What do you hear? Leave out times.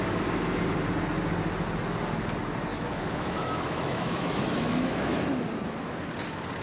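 Diesel engines of fire trucks running as a convoy of fire apparatus passes slowly one after another: a steady low engine drone that swells as each truck goes by.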